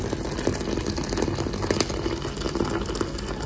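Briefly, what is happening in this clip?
Water poured in a steady stream onto dry red lentils in a bowl, splashing and filling.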